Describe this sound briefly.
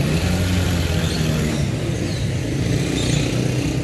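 A vehicle engine idling steadily, a low hum that wavers a little in pitch.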